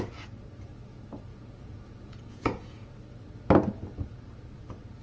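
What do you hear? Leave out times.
Kitchen knife cutting through a cucumber onto a cutting board: three sharp chops.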